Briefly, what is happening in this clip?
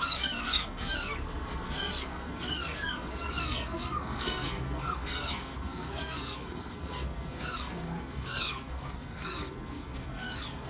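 Newborn kittens mewing.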